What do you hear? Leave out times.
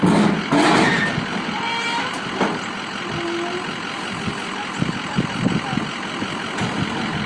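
Irregular thumps and metallic bangs from an aluminium livestock trailer over a low rumble.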